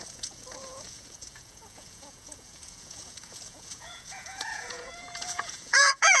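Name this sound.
rooster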